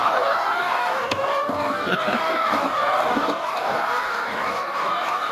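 A flock of laying hens clucking, many calls overlapping in a steady chorus.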